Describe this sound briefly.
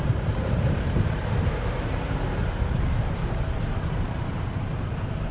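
Vehicle engine idling, a steady low rumble with no change in revs.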